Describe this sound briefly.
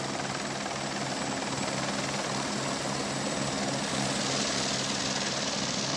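Light helicopter hovering and setting down on a landing pad, its turbine and rotors running loud and continuous over a steady low hum.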